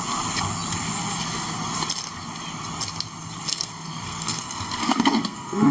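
Male lion calling: a low, drawn-out moan ending in a louder, deeper grunt near the end, over a hissy background with frequent crackles.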